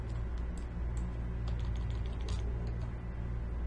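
Scattered clicks of a computer mouse and keyboard over a steady low hum. Several come in quick pairs, with a short cluster of clicks about two and a half seconds in.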